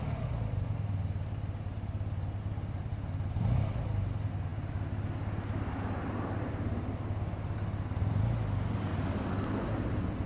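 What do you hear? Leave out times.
BMW R100RS sidecar's air-cooled flat-twin boxer engine, fitted with a custom exhaust, idling steadily with a few short throttle blips.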